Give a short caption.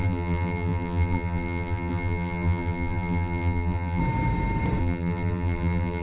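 Airbus A320 jet engines running at taxi power, heard from inside the passenger cabin: a steady rumble with a steady high whine over it.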